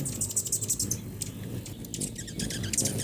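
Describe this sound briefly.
Hummingbirds chirping.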